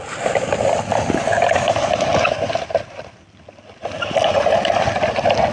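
A plastic toy tractor pushed by hand over grass and dirt, its wheels rolling with a crackling, rustling sound, in two pushes with a pause between.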